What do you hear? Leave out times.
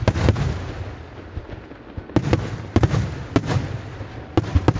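Aerial firework shells bursting one after another in an irregular barrage of sharp bangs, each trailed by a low rumble.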